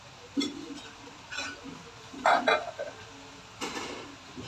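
Metal kitchen utensils clinking against cookware: a few scattered clinks, the loudest a quick pair about two and a half seconds in.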